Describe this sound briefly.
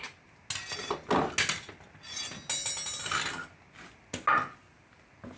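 A car's scissor jack and its steel crank rod being pulled out and set down on a concrete floor, with wooden support blocks moved.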